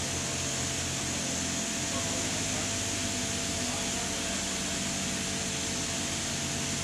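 Loud, steady machinery noise on an offshore drilling rig's drill floor: a low engine-like rumble under a constant hiss, with a couple of steady whining tones. The low rumble changes pitch about two seconds in.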